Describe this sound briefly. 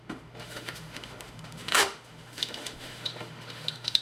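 Handling noise in a soft nylon rifle case.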